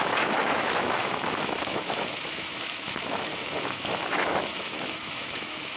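Wind buffeting the microphone in gusts over a steady crackling hiss of a bicycle rolling along an asphalt road, with scattered small clicks.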